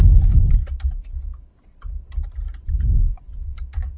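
Computer keyboard keys clicking in a quick, uneven string as a short command is typed, with a low rumble near the start and again about three seconds in.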